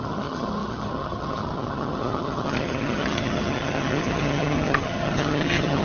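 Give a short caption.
Mercedes-Benz Citaro facelift city bus idling at a stop, a steady low engine hum.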